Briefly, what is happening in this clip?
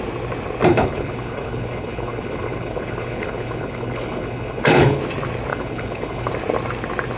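Creamy pasta sauce simmering and bubbling in a pan, with a few sharp knocks and clinks of utensils against the pan.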